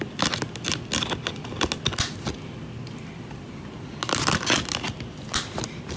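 Clear plastic Blu-ray cases being handled as discs are pressed back onto their hubs: a string of sharp plastic clicks and rattles in two groups, with a short lull between them.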